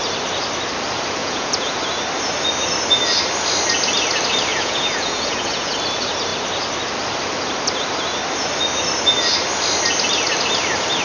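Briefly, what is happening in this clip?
Outdoor nature ambience: many short, falling bird chirps over a steady, high-pitched insect buzz.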